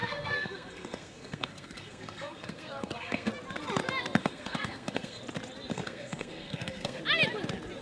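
A pony's hoofbeats at a canter on an arena's sand, a run of short thuds loudest in the middle, mixed with people's voices, one raised at the start and again near the end.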